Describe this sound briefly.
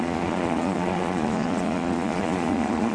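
Stand mixer running at low speed: a steady motor hum as its dough hook turns through flour in a steel bowl.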